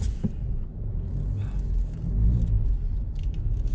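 Low rumble of a car's engine and road noise heard inside the cabin while driving slowly, with a few faint clicks.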